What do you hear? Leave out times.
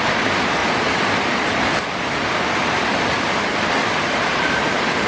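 Heavy tropical downpour: a steady, even hiss of rain pouring onto a flooded street.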